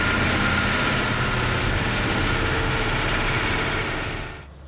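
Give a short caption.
Van engine running as the van drives along a lane, with a steady low hum under dense road and engine noise.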